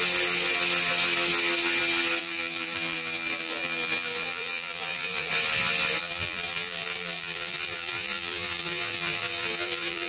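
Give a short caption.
Bicycle rear hub freehub ratcheting as a deep-section rear wheel freewheels on a workstand: a fast, even buzz of pawl clicks that slowly drops in pitch as the wheel spins down.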